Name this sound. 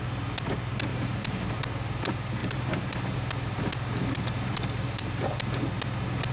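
clicks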